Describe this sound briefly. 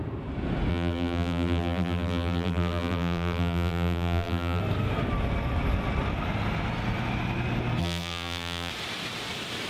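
Large farm tractors pulling silage trailers.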